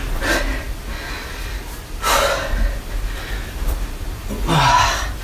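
A man breathing hard through sit-ups: three forceful exhales about two seconds apart, the last and loudest with a short low voiced grunt in it.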